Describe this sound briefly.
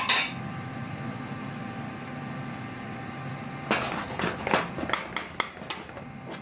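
Metal spoon knocking, clinking and scraping against a metal stew pot while chunks of potato are stirred through a lamb stew.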